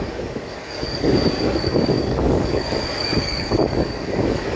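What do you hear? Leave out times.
Electric multiple-unit commuter train running slowly along the platform: a steady rumble of wheels with irregular knocks over the rail joints.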